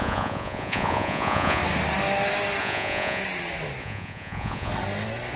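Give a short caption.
Off-road 4x4's engine revving hard under load as it climbs out of a deep rut.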